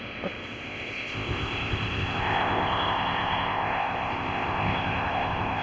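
Diesel engine of a Tata tipper truck running as the loaded-looking multi-axle truck rolls slowly over a dirt yard, with tyre noise on the dirt. The sound grows louder about two seconds in as the truck comes closer.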